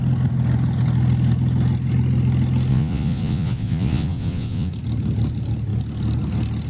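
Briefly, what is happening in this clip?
Piston aero engine of a Hawker Hurricane fighter, a Rolls-Royce Merlin V12, running at high power as the plane rolls along the runway.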